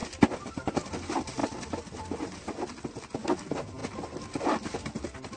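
Small hands patting and pressing plastic cling wrap over wet paint on a canvas: quick, irregular pats with rustling of the plastic.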